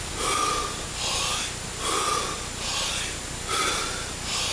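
A man doing Wim Hof method breathing: full breaths drawn in and pushed out through the open mouth in a quick, even rhythm, about three in-and-out cycles, one every second and a half or so.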